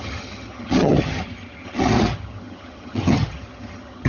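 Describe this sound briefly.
Wet hands stretching and folding sticky sourdough dough in a plastic bowl.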